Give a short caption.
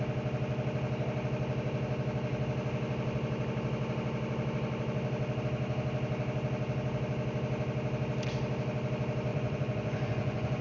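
Steady machine hum, like a motor or engine running at idle, with a fast even pulse and no change in pitch or level.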